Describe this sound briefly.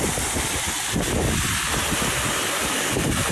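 Several robot vacuums (a eufy RoboVac and iRobot Roombas) running together, a steady whir of motors and brushes.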